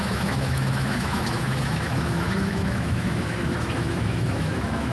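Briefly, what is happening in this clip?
Decorative fountain splashing and trickling steadily into its pool.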